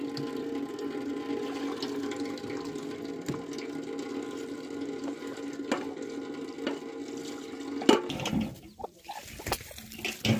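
Water running steadily from an outdoor tap and splashing into a pot being washed beneath it, with a steady hum in the stream. About eight seconds in there is a loud knock, then the running water drops away and a few short sharp sounds follow.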